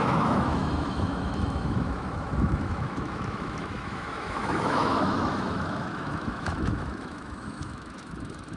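Wind and road rumble on a bicycle-mounted camera as the bike rides along, with a car passing close by near the start and another swell of traffic noise about five seconds in. A few sharp knocks around seven seconds as the wheels cross a steel plate at the end of the bridge.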